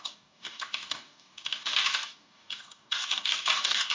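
Computer keyboard typing: four quick runs of keystrokes with short pauses between them.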